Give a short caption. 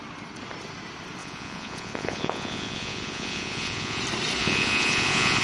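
A coach approaching and passing close by on a wet road.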